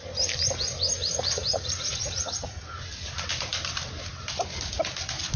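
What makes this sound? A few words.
bird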